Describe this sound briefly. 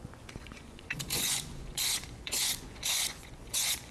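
Hand ratchet wrench being worked back and forth on a bolt.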